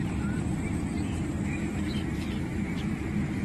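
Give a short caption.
Steady low outdoor rumble over open water.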